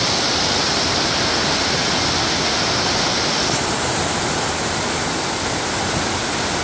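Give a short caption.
Waterfall: a loud, steady rush of falling water plunging into its pool.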